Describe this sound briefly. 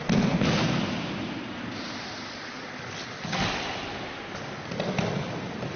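Bodies thudding onto mats as an aikido partner is thrown and takes breakfalls.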